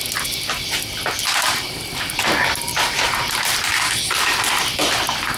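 Irregular crinkling, rustling and crackling of MRE foil pouches and packaging as they are handled and torn open, with scattered sharp clicks.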